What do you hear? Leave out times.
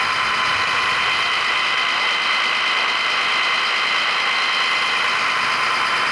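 Fire engines' diesel engines running steadily.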